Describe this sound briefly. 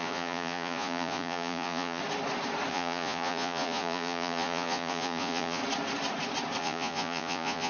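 Helical tomotherapy unit running during beam delivery.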